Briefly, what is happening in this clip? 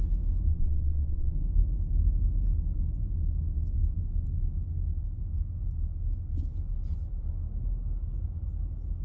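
Car interior road and engine rumble in slow stop-and-go traffic, a steady low drone that swells and eases.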